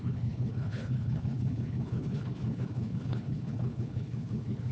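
4x4 vehicle engine running with a steady low rumble, with a couple of faint brief ticks over it.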